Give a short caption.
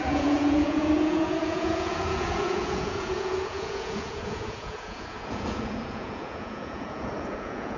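Toei 6300-series subway train running, its GTO inverter whine rising steadily in pitch over the rumble of wheels on rail.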